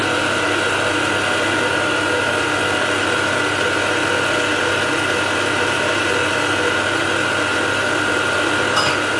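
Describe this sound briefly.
Kenwood Chef stand mixer running at a constant speed, its motor and gearing giving a steady whine as the beater turns cake batter in the steel bowl.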